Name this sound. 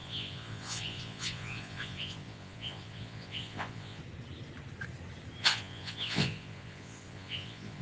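egg cracking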